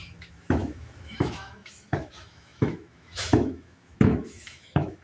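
Footsteps on a staircase in an echoing stairwell: eight steady footfalls, each a sharp knock with a short ring after it, about three every two seconds.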